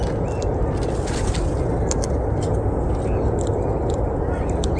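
Corellas pecking and cracking seed on a feeder tray: irregular sharp clicks and light scrapes over a steady low background noise, with faint short chirps from small birds now and then.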